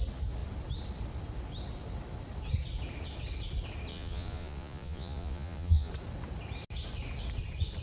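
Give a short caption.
Outdoor nature ambience: a steady high-pitched insect drone.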